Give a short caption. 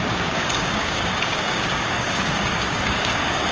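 Heavy downpour: a steady hiss of rain, with water running and splashing down a cup-style rain chain.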